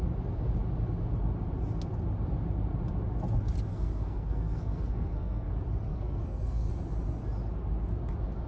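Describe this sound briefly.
Steady low road and engine rumble inside a car cruising at motorway speed.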